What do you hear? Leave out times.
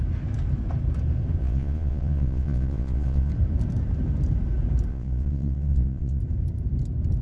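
Car driving, heard from inside the cabin: a steady low rumble of engine and tyres on the road, with scattered light clicks and rattles.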